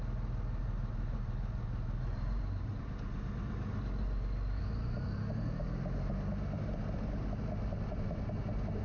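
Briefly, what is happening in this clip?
Cat D6T LGP bulldozer's diesel engine, heard from inside the cab.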